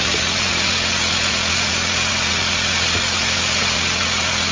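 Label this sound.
machine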